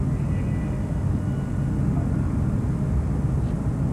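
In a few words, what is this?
diesel locomotive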